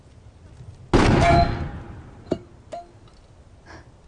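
A single revolver shot about a second in, with a ringing tail, followed by two short metallic clinks.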